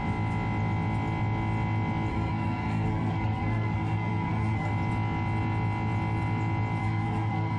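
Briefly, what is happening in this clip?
Boeing 767 turbofan engine heard from inside the cabin by the wing, running at takeoff power in the climb just after liftoff. It is a loud, steady noise carrying several steady tones.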